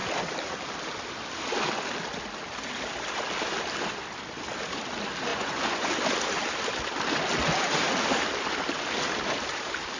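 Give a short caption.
Shallow sea water washing and splashing around a person wading thigh-deep, with small waves breaking on rocks. The rushing rises and falls as the waves come in.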